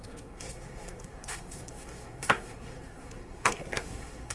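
Trading cards handled in the hands: faint slides and taps of card against card, with a couple of sharper clicks partway through.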